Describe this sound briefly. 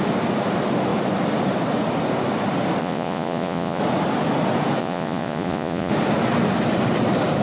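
Atlantic surf breaking on a sandy beach.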